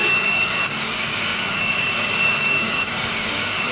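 Steady whirring machine noise with a thin high-pitched whine running through it, like a small electric motor or blower, dipping briefly twice.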